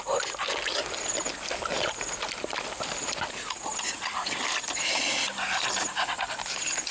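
Close-up eating sounds of two people biting and chewing juicy fruit and cooked pig kidney: many wet smacks, slurps and crunchy clicks in quick irregular succession.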